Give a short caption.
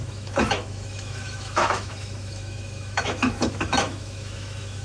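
Kitchen utensils and cookware being handled.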